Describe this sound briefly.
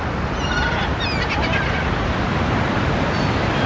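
Steady wash of surf.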